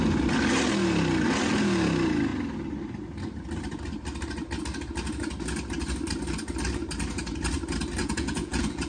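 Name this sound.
boat engine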